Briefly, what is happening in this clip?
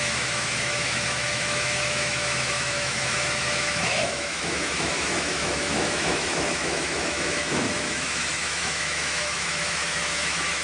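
Nine-spindle automatic drilling and tapping machine running: a steady motor whine over a constant hiss.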